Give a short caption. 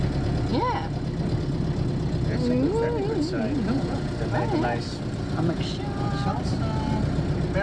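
Campervan engine running at low speed while driving, heard from inside the cab as a steady low hum.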